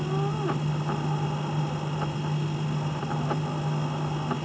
Noisy fridge
The sound of a noisy refrigerator recorded by me on a Tascam DR-05.
appliance, fridge, kitchen, noisy, refridgerator, refrigerator